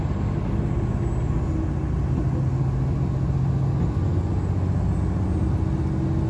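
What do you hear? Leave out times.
Train running at speed, heard from inside the carriage: a steady rumble of running gear with a low, even hum.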